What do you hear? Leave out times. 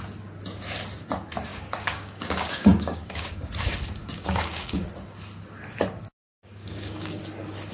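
Hand squishing and kneading chicken leg pieces in a thick wet masala marinade in a stainless steel bowl: irregular wet squelches and slaps.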